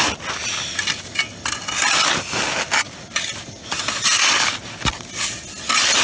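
Snow shovel scooping loose snow and dropping it into a hole over a buried pot. Four main scoops about two seconds apart, with a sharp click about four and a half seconds in. The snow goes in loosely, not packed down.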